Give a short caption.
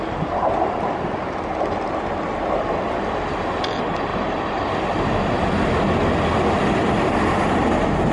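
A three-car Class 165 Networker Turbo diesel multiple unit arriving along the platform, its engines and wheels on the rails growing steadily louder as it approaches and runs close past.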